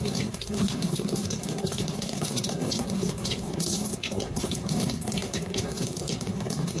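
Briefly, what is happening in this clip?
Tap water running from a faucet into a utility sink, splashing over cupped hands in a steady spatter.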